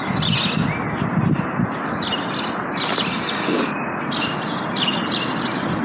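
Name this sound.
bird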